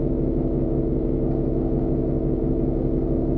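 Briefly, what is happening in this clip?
Alexander Dennis Enviro 400 double-decker bus running steadily under way, heard from the upper deck as a low hum with several steady engine tones.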